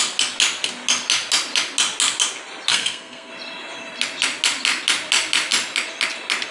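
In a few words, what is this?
hammer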